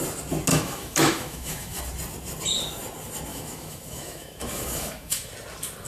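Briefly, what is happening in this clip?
A brush scrubbing and dabbing dark furniture wax into the carved crevices of chalk-painted wood, in irregular strokes with a few sharp knocks.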